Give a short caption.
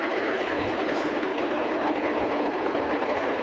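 Delhi Metro train moving along the platform.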